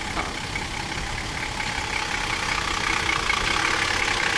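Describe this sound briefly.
Toyota LandCruiser 60 Series engine running at low speed as it crawls through potholes towing a camper trailer, growing louder as it comes close and passes.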